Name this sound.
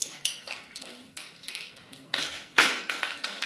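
footsteps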